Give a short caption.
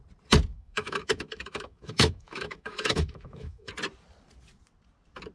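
Irregular clicks and taps of a screwdriver working screws on the metal dashboard frame and plastic cup holder assembly.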